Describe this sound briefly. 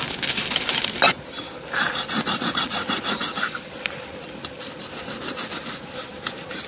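A knife and raw fish handled on a wooden chopping board.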